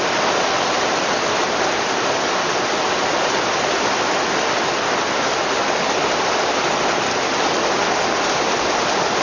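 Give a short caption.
Heavy rain pouring down steadily onto a wet street, a dense even hiss that holds without a break.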